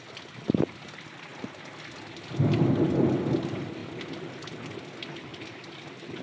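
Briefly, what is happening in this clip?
Heavy rain falling steadily on a yard and puddles, with many sharp taps of close drops.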